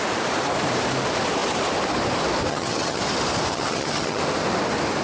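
Sea surf washing and breaking over rocks close by: a steady, loud rush of foaming water.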